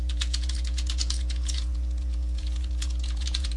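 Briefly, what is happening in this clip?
Computer keyboard typing in bursts of rapid keystrokes with short pauses between them, over a steady low electrical hum.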